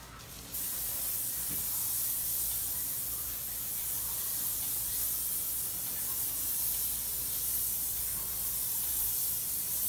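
Airless paint sprayer gun on an extension wand spraying paint onto a wall: a steady hiss that starts abruptly about half a second in and holds.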